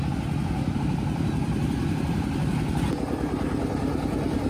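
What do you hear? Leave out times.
Stationary diesel engine of a homemade tractor running with a fast, even chugging.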